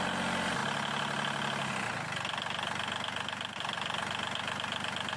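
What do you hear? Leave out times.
Small motor of a homemade model tractor running with a steady, rapid rattle.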